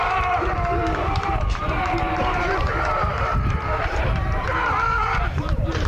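Several people shouting and cheering at a goal in an outdoor football match, their voices overlapping, over a heavy rumble of wind on the microphone.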